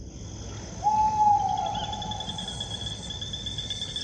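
Night ambience of crickets chirping, starting right away and continuing steadily. About a second in, a single long, slightly falling tone sounds over them and fades out.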